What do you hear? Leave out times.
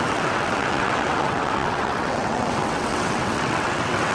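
Trams rolling past on street track with loud, steady wheel-on-rail noise.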